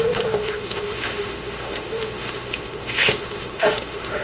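Chunks of chicken and vegetables being stirred in a crock pot with a utensil: soft wet squishing, with a few sharp clicks of the utensil against the pot, the loudest a little under four seconds in.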